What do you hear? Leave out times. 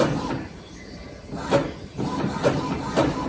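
Home printer printing pages of a sewing pattern: a steady run of rapid ticks from the working mechanism.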